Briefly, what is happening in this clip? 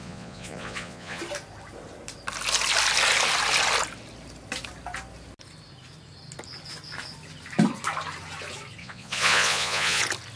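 Water poured into a plastic basin in two short gushes, with splashing and sloshing between them as hands wash peeled gourd pieces in the water.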